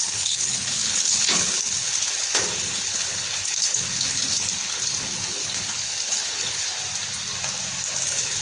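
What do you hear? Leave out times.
Potato-stuffed flour rolls deep-frying in hot oil in a metal karahi: a steady sizzling hiss. A metal spatula stirs them.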